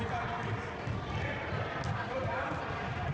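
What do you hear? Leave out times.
Indistinct voices echoing in a large sports hall, with scattered thuds on the wooden floor.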